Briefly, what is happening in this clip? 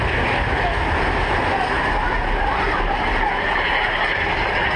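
Big Thunder Mountain Railroad mine-train roller coaster running along its track, a steady rumble and clatter, with riders' voices and shouts over it.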